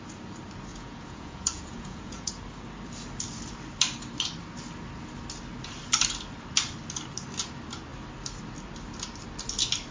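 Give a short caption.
Irregular sharp clicks and small taps of plastic wire connectors and housing parts being handled inside a disassembled HP LaserJet P1102 laser printer, with a faint steady tone underneath.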